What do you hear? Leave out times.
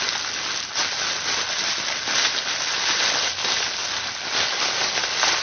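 Clear plastic bag crinkling and rustling without a break as it is handled and pressed flat, packed with many small plastic sachets of diamond-painting drills.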